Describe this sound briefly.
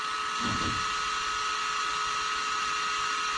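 Cordless drill spinning a twist bit into the rivet of a die-cast Hot Wheels car to drill the rivet head off.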